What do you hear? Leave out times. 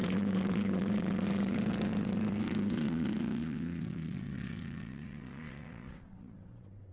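Off-road racing vehicles' engines revving hard as they pass one after another.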